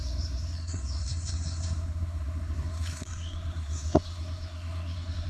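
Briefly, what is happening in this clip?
Outdoor ambience.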